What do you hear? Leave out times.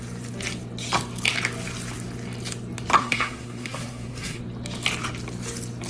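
Grated onion being squeezed by hand in a plastic colander, irregular wet squishing as the onion juice is pressed out through the holes, over a steady low hum.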